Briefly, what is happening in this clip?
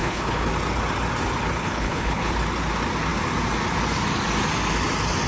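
Heavy diesel truck engine running at crawling speed.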